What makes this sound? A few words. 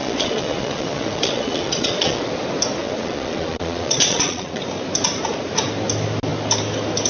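computer mouse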